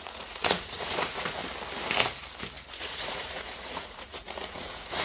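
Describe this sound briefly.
Plastic packaging crinkling and rustling as phones are handled and unwrapped, with a few sharper crackles.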